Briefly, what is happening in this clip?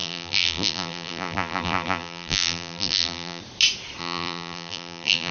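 Stainless-steel Leatherman Bond multitool being handled and its handles swung open and shut, giving a series of sharp metal clicks and clacks.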